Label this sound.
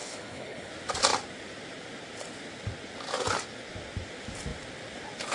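shovel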